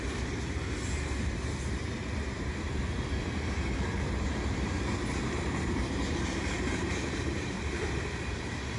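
Covered hopper cars of a Canadian Pacific freight train rolling past at close range: a steady rumble of steel wheels on the rails.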